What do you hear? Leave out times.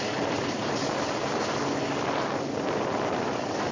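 Train running along the track: a steady rolling rumble with heavy wind buffeting the microphone.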